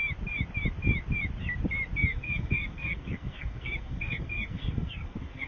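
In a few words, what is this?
falcon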